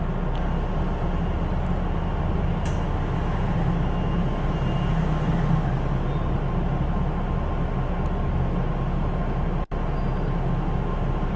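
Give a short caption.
Cabin sound of an RAC EV Race 150 electric bus moving in city traffic: a steady low hum from the electric drive and running gear, with road noise.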